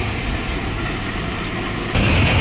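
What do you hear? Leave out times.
N700-series Shinkansen trains passing at high speed, three passes one after another. Each is a loud, steady rush with a high hiss.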